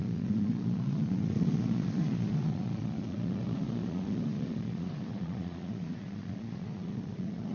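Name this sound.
engine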